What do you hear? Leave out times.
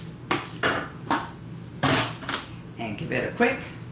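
Kitchen knife cutting through a cabbage head onto a wooden cutting board in a few sharp strokes.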